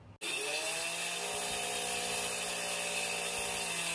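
Handheld angle grinder running on a red laminated board: it starts suddenly about half a second in, its pitch climbing briefly as the disc spins up, then holds a loud, steady whine.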